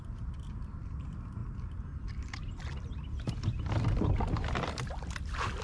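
Water splashing and knocking around a fishing kayak as a hooked largemouth bass is fought to the boat and grabbed at the surface. The splashes and knocks start about two seconds in and are loudest in the second half, over a steady low rumble.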